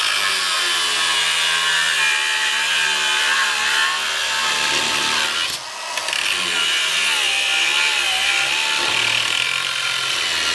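Milwaukee cordless angle grinder cutting through a roughly half-inch non-hardened steel chain: a loud, steady, high grinding whine that eases off briefly a little past halfway, then carries on.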